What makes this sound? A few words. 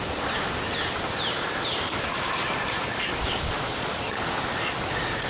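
bird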